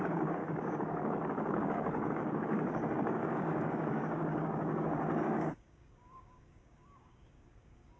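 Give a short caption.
Loud, steady engine noise from a buffalo muster: mustering vehicles and a helicopter, with a low hum under a dense rumble.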